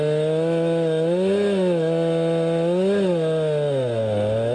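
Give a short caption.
Chainsaw engine running and being revved up and down.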